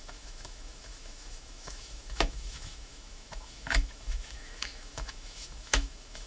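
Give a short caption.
Football trading cards being flipped through by hand.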